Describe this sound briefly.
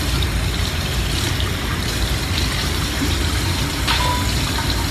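Tap water running steadily into a sink, with a few faint clicks.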